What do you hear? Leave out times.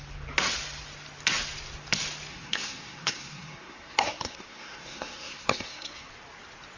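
A hatchet chops thin tree branches on a wooden chopping stump.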